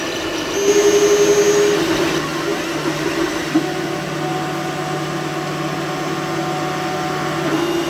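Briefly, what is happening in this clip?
Qidi X-One2 3D printer's stepper motors whirring as the print head moves.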